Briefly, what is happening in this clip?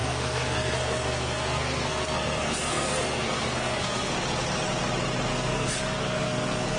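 Lodal EVO garbage truck's diesel engine running close by, with a steady whine held throughout.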